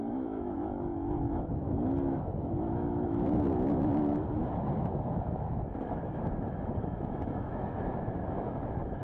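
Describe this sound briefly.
Enduro dirt bike engine under way on an off-road course, close to the onboard camera, revving up and down over and over as the rider opens and closes the throttle.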